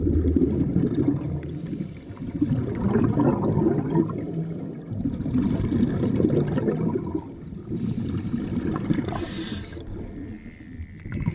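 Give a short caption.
Scuba regulator exhalation bubbles heard underwater.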